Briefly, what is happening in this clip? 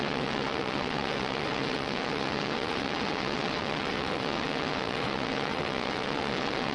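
Automatic tunnel car wash in operation: spinning foam brushes and high-pressure water jets hitting a car, a loud steady rush of spray and churning with a machine hum beneath.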